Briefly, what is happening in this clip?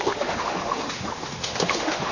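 Small boat on a lake: irregular splashes and knocks of water and paddling around the hull, with faint voices.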